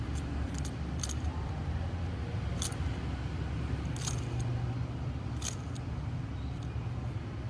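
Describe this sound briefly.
Plastic toy packaging being handled and opened, with scattered sharp clicks and crackles, over a steady low rumble.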